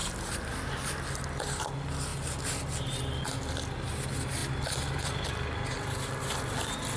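Knife cutting incisions into a whole raw pig on a wooden cutting board: faint scraping with a few sharp clicks, over a steady low hum.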